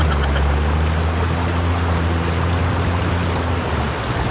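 Dirt bike engine idling steadily over the rush of river water; the engine hum stops about four seconds in while the water noise carries on.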